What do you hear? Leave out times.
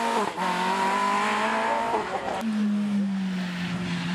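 Rally car engines at full throttle, the pitch climbing and dropping with each gear change as the cars pass.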